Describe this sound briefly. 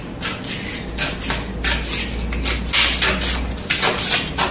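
Scissors cutting through a brown-paper sewing pattern: a run of crisp snips with the paper crackling as it is handled, and a couple of louder knocks.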